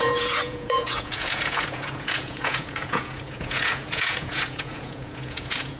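Kitchen spatula scraping and tapping as sticky, sauce-coated potato sticks are spread out on a baking tray lined with baking paper. Faint, irregular scrapes and taps, with a ringing metal tone that stops with a sharp knock about half a second in.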